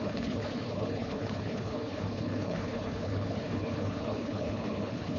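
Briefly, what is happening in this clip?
Pot of rice and broad beans boiling, its last liquid bubbling as it cooks down toward dry, over a steady low hum.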